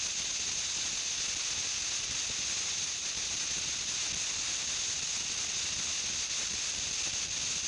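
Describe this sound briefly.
Loud, steady rushing hiss of wind on the microphone of a camera mounted on a moving motorcycle, with no clear engine note coming through.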